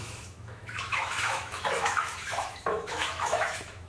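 Water splashing and sloshing in a plastic washbasin as hands scoop and rub it over a baby monkey, in uneven surges.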